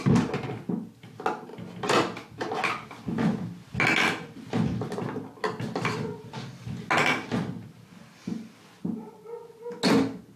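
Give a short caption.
Toy Miele washing machine handled by hand: irregular plastic clicks, knocks and short rattles.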